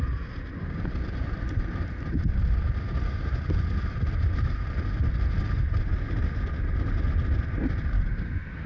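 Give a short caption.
Wind buffeting a camera microphone held out of a moving taxi's window, over the car's road and engine noise, with scattered knocks from the handheld camera.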